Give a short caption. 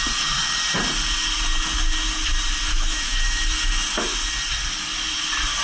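Steady rushing hiss of air-moving equipment with a faint hum, broken by a few short, light knocks and rustles.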